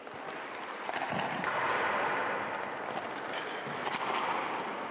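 Hockey skates scraping across ice, a hiss that swells about a second in and eases off, with a few sharp knocks such as pucks or sticks striking.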